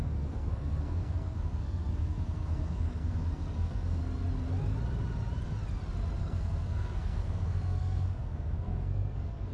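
Honda Gold Wing touring motorcycles riding at low speed in a group, heard from on board one of the bikes: a steady low engine rumble mixed with wind noise on the microphone.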